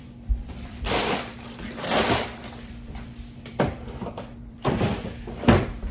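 Kitchen handling: plastic bags of Brussels sprouts rustling twice, then set down on the counter, with a few sharp knocks.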